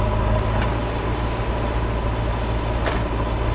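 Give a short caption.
JCB 3DX backhoe loader's diesel engine running steadily while the backhoe dumps soil and swings back to dig, with a few faint knocks.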